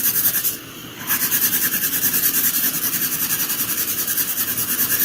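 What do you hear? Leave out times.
Graphite pencil shading on drawing paper, faint.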